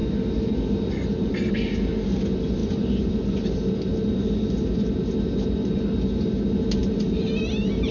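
Steady cabin rumble of an easyJet Airbus A320 taxiing, its jet engines running at low thrust with two steady low hums over the rumble.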